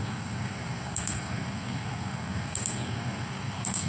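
Computer mouse clicking three times, each a quick pair of clicks, against faint room hiss.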